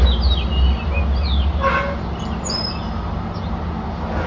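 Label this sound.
magpie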